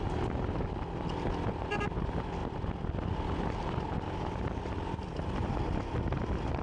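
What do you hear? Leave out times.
Motorcycle riding along a road: engine and road noise with wind buffeting the microphone.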